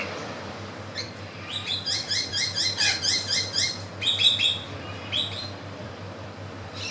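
A bird calling: a quick run of short, rising chirps, about six a second, from about two to five seconds in, with single chirps before and after, over a steady low hum.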